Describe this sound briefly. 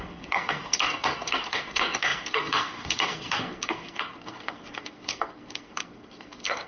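Ratcheting wrench working a bolt on a steel golf-cart frame.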